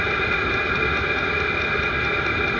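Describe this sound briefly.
Vevor diesel air heater running: the steady whine of its blower fan over a combustion hum.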